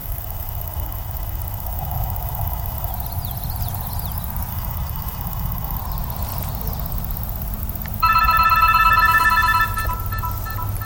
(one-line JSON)
{"title": "Grass Lake Sanctuary - Remote Sounds", "date": "2010-07-18 01:05:00", "description": "A remote part of the sanctuary, with tall plants and uneven footing. At the end of this recording, my cell phone ringtone is heard -- thats my friend Patty calling, to join me here on World Listening Day!", "latitude": "42.24", "longitude": "-84.07", "altitude": "300", "timezone": "America/Detroit"}